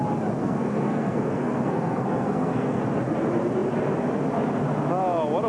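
NASCAR Cup stock car's V8 engine running hard through a burnout, its rear tyres spinning and smoking, as a steady, dense noise.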